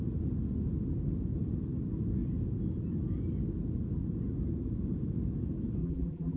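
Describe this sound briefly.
Passenger airliner's engines running, a steady low rumble with no rise or fall.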